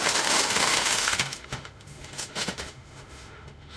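Clear plastic bag crinkling loudly as plastic kit sprues are handled and pulled out of it, dying down after about a second and a half to faint rustling with a few small clicks of plastic parts.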